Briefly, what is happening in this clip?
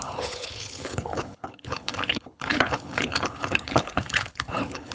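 Close-up mouth sounds of chewing steamed scallop dipped in whipped cream: a dense run of wet clicks and smacks. It goes quieter for a stretch.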